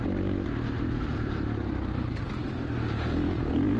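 2019 Husqvarna FC450's single-cylinder four-stroke engine running hard through its FMF titanium silencer, its pitch rising and falling with the throttle as the bike is ridden along a motocross track.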